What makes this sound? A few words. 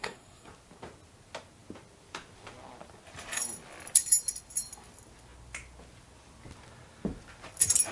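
keys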